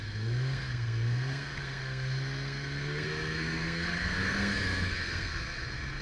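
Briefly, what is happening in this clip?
Snowmobile engine running under way.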